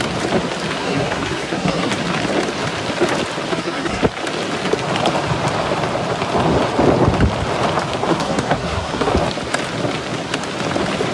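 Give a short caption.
Hailstorm with rain: hailstones pelting a paved road, a dense steady hiss peppered with sharp clicks of individual stones striking. Low rumbling swells come and go.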